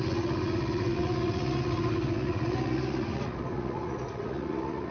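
Steady electrical whine with a low hum underneath, heard inside a BKM 321 trolleybus cabin from its running machinery.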